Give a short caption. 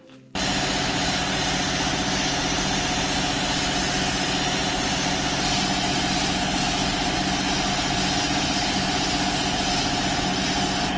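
A power tool's motor running steadily and loudly.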